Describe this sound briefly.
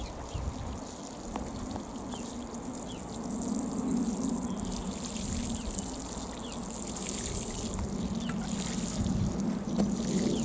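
Water spraying steadily from a plastic watering can's rose onto soil, watering in freshly sown seed rows.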